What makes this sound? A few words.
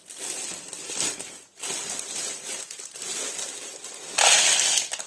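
plastic bag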